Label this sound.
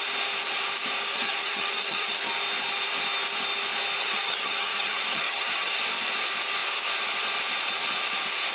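hand mixer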